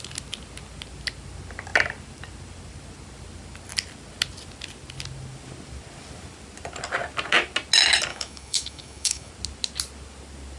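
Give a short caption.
Scattered light clicks and taps of small plastic nail polish bottles and caps being handled, opened and closed.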